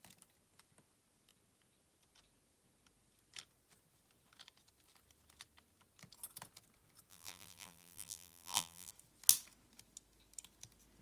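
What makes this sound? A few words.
repair tools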